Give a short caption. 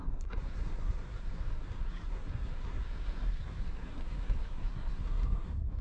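Nissan Patrol's 5.6-litre petrol V8 heard from inside the cabin while driving: a steady low engine and road rumble.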